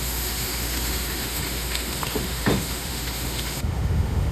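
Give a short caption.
Cashew nuts frying in hot oil in a pot, sizzling steadily, with several sharp metallic clinks of a wire strainer against the pan and plate.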